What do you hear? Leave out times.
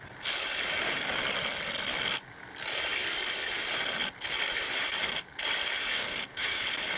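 A gouge cutting the face of a padauk blank spinning on a wood lathe at about 1000 rpm: a loud, steady scraping cut, broken by a dozen or so short gaps as the tool comes off the wood.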